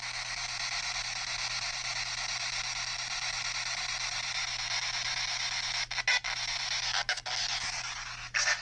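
PSB7 Spirit Box sweeping radio stations: a steady radio static hiss with a low hum, broken past the middle by a few brief clicks and short snatches of sound, one of which the user takes for a voice saying "Elizabeth".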